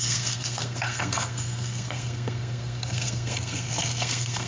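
A paper picture book being handled and its page turned: soft paper rustles and a few light taps and ticks, over a steady low room hum.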